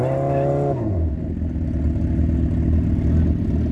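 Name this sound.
motorcycle engine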